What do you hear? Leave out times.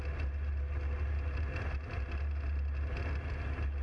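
Loud, steady wind rumble and crackle on the microphone of a camera mounted on an ultralight trike's wing frame, over the trike's engine running.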